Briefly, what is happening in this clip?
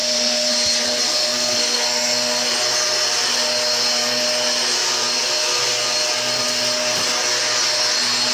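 Electric motor running steadily with a constant whine over a loud hiss.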